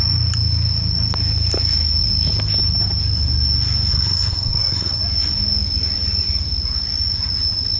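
Low rumble and a few faint clicks from a plastic battery pack being handled and turned over close to the microphone, over an unbroken high-pitched whine.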